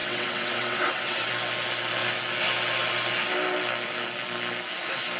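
Hallicrafters SX-28A tube shortwave receiver's loudspeaker giving out steady static hiss with a low steady hum while it is tuned between stations.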